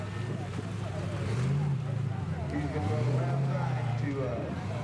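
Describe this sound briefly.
Off-road buggy engine revving in repeated bursts as it climbs a rocky hill, the pitch rising and falling with each blip of throttle.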